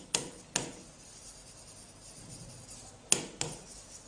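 Pen writing on a board: light scratching with a few sharp taps of the tip on the surface, two of them close together a little past three seconds in.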